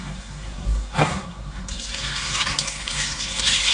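White wine poured from a glass bottle onto a pot of raw shrimp shells: a faint, steady splashing trickle starts about two seconds in, after a light knock about a second in.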